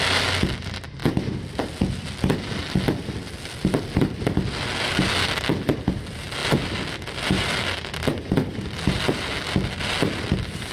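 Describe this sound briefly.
Fireworks going off without a break: a dense run of sharp bangs.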